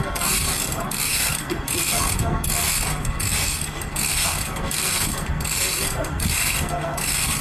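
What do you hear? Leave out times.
Manual chain hoist (chain block) being worked.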